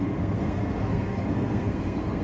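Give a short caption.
Cabin noise inside a Boeing 737-800 jet airliner: a steady rush of engine and airflow with a faint whine on top.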